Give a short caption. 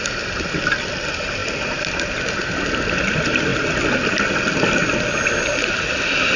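Muffled underwater sound through a camera's waterproof housing during a scuba dive.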